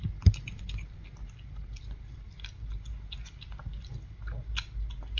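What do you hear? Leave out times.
British shorthair kitten chewing raw minced meat: many small wet clicks and smacks of its mouth.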